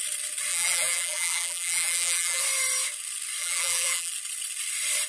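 High-speed dental air-turbine handpiece running with a loud high-pitched hiss, its bur cutting a depth orientation groove into a typodont premolar. The hiss swells and eases roughly once a second as the bur bears on the tooth.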